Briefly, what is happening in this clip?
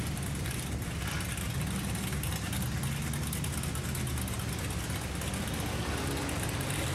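Off-road vehicle engine heard from inside the cab, its revs rising and falling again and again as it crawls a rutted dirt trail, over a steady rumble of driving noise.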